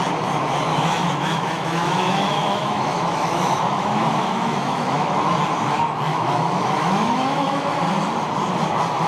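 Several HPI Baja 1/5-scale RC buggies racing, their small two-stroke petrol engines running together, the overlapping engine notes rising and falling as they rev and back off.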